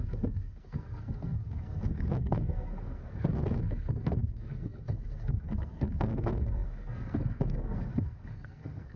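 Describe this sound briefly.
Single scull being rowed: water rushing along the hull.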